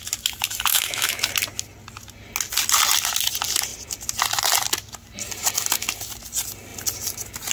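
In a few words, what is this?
foil wrapper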